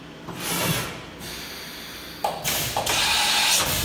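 Double-arm automatic tool changer of a Feeler VMP-40A vertical machining centre swapping tools in the spindle: a whir of movement early on, a sudden clunk about two and a half seconds in, then a loud hiss for about a second and a half. The change is fast, about two seconds tool to tool.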